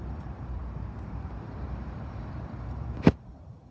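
Low steady rumble of idling BNSF diesel locomotives. About three seconds in, a single sharp knock cuts in, and after it the rumble is much quieter.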